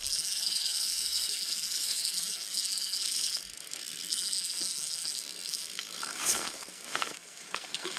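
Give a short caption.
Shimano Vanquish spinning reel being cranked, giving a high whir that wavers evenly up and down.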